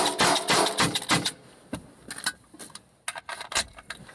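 Byrna HD CO2-powered less-lethal launcher firing a rapid string of pepper rounds from inside a car. The sharp pops of the shots mix with the smack of rounds hitting the target, and the firing pauses near the end.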